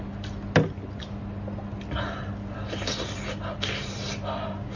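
Close-miked wet slurping and sucking of someone biting into soft, sauce-covered sheep stomach stuffed with brain, in repeated bursts from about two seconds in. A single sharp click about a second in is the loudest sound.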